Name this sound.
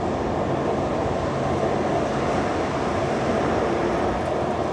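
car road noise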